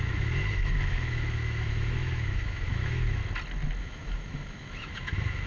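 Motorcycle engine running at low revs, fading out a little past halfway, with a few short clicks or knocks after it.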